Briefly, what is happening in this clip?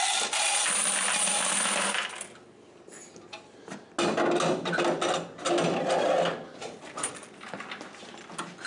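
Quarters pouring out of a metal laundromat coin box into a plastic bucket already holding coins, clattering and clinking in several bursts with short pauses between.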